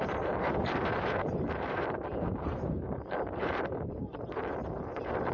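Loud wind buffeting the microphone: a steady rush of noise with no clear speech above it.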